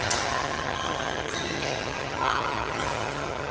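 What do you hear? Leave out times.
Badminton rackets hitting a shuttlecock during a doubles rally: sharp, short pings at uneven intervals, echoing in a large sports hall, over the chatter of many voices.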